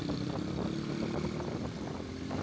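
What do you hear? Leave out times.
Small motorcycle engine running at a steady cruise along a dirt road.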